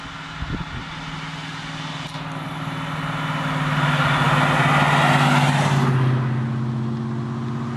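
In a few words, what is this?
car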